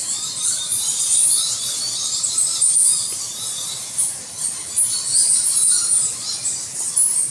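Continuous high-pitched chirping and chittering from small animals, many calls overlapping and rising and falling irregularly.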